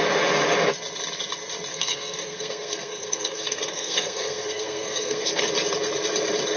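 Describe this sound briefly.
Mechanical running noise of a railroad rotary snowplow train at work in deep snow, heard as a recording played back off a television.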